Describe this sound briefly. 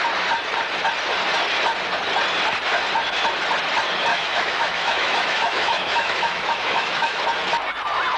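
A cacerolada.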